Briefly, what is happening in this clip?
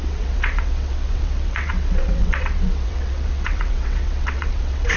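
Keys of a computer keyboard pressed one at a time, giving irregular, spaced-out clicks over a steady low hum.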